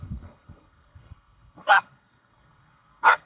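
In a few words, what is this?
dog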